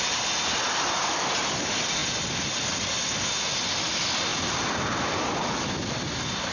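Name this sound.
steam locomotive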